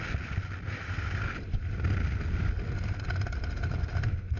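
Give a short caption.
Wind rushing over a skydiver's helmet camera in freefall, a steady loud roar.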